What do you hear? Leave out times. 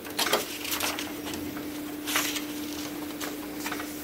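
Phillips screwdriver driving a screw into a laser printer's rear frame: a dozen or so soft, irregular clicks and scrapes of the tip turning in the screw head, over a faint steady hum.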